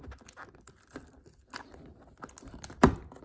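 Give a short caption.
Clear tape seal stickers on a white cardboard keyboard box being slit with a small knife and peeled, with tearing, scraping and sharp clicks of cardboard being handled.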